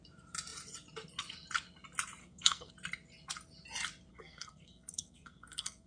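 Close-miked mouth sounds of a person chewing a spoonful of baked beans: faint, irregular wet smacks and clicks, about three a second.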